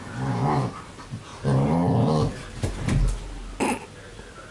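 Salukis play-growling as they wrestle: two growls, the second longer and louder, then a shorter one, and a brief sharp sound near the end.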